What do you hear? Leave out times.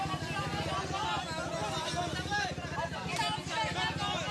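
Many voices shouting and talking over one another in a crowd, with a truck's diesel engine idling in a steady low hum underneath.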